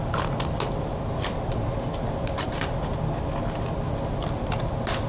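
Scissors cutting through a folded paper plate: irregular snips and paper crinkling, over a steady low hum.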